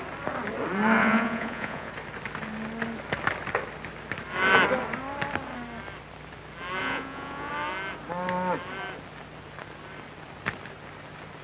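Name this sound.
cattle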